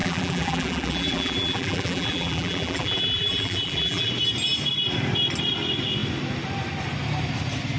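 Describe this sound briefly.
Steady street traffic noise.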